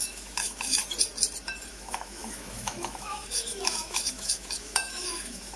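A spoon stirring dry cocoa powder, sugar and cornflour in a glass bowl, with irregular clinks and scrapes against the glass.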